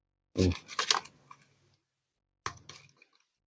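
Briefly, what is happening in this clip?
Fresh coconut-leaf strips rustling and crackling as they are bent and threaded through the weave, in three short bursts.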